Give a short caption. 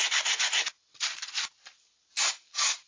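Sandpaper rubbed by hand over a hard plastic handle: a run of quick back-and-forth strokes.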